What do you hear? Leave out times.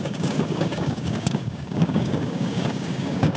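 EF3 tornado winds driving rain and debris against a car, heard from inside the cabin.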